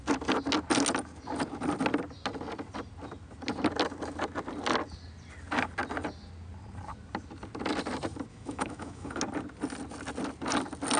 Srem, Andrzej's house front yard - stone poem
a plastic bucket full of stones. rough ones, smooths ones, dusty, clean. rummaging. writing stone sentences. tapping asymmetric rhymes. causing type three word twists. lying down a rocky lines.